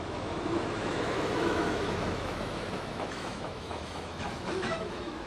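Train moving along the platform track, its wheels clattering over rail joints with brief squeals, loudest about two seconds in.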